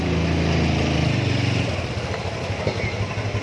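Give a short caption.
Motorcycle engine running close by.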